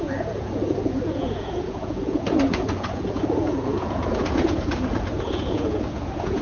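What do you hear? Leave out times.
A flock of domestic pigeons cooing, many low coos overlapping in a steady chorus.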